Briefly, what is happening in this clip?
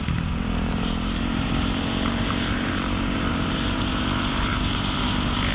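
Motorcycle engine running under way, its pitch holding for long stretches and rising and falling with the throttle.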